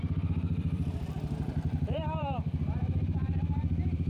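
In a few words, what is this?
vehicle engine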